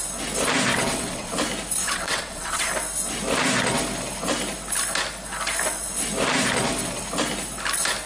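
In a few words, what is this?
scraping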